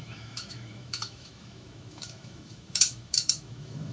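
A metal pick and gloved hands working on a plastic oil filter housing cap: a handful of sharp, separate clicks and taps, loudest in a quick cluster about three seconds in, over a low steady hum.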